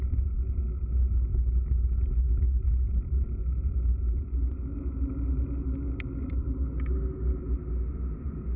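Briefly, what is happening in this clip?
Mountain bike riding fast over a rough dirt and grass track, heard from a GoPro mounted on the bike.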